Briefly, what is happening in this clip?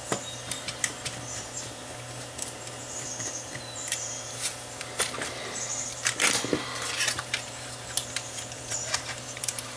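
Scattered clicks and taps of small plastic and metal parts as a Sony CCD-TR81 Hi8 camcorder is taken apart by hand and its circuit boards lifted out.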